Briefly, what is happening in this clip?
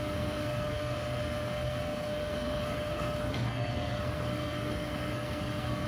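1998 TRUMPF TrumaBend V170 hydraulic press brake running.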